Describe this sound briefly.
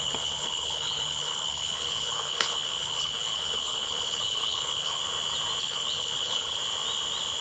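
Insects trilling on one steady high note.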